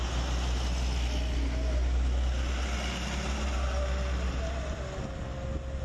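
Diesel trucks driving past at close range on a highway: a loud, steady low engine rumble with tyre noise on the asphalt, easing slightly near the end.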